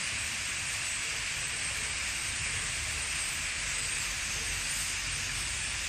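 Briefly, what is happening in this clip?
A large roost of common starlings chattering together in the trees: thousands of birds merging into one dense, steady hiss-like din.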